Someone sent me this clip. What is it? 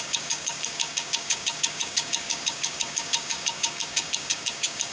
Seiko quartz watch tick
2000s Seiko automatic watch 7S26 movement. Recorded with contact mic.
tick-tock, quartz-watch, seiko-7S26, automatic-watch, seiko, ticking